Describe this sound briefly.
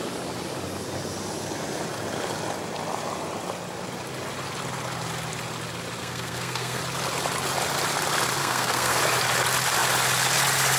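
4x4 SUV engines running as the vehicles drive through a flooded, muddy track, with tyres splashing through water.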